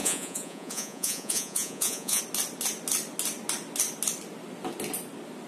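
A quick run of short scratchy strokes, about three to four a second, lasting around five seconds.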